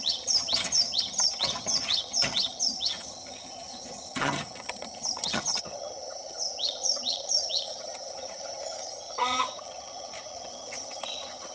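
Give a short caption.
A small bird calling in repeated runs of quick, high, downward-sliding chirps over a steady background hum. A few sharp knocks cut through.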